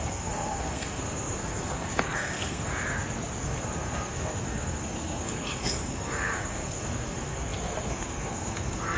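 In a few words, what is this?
crow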